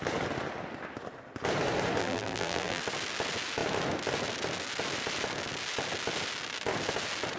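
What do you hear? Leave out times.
Aerial fireworks bursting in quick succession, a dense run of bangs and crackling with a few short lulls.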